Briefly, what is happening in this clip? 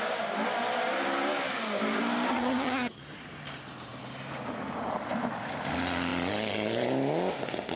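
Rally cars passing one after another at full effort, engines revving hard and dropping back with each gear change.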